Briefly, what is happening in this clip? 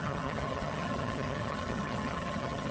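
Broth of mussels and spinach simmering in a stainless steel pan on the hob: a steady low bubbling, with a faint steady hum beneath it.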